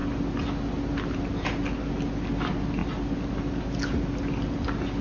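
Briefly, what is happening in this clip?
Hotteok and red-bean bungeoppang being pulled apart by hand close to the microphone: scattered small crackles and crunches of the crisp crust over a steady low hum.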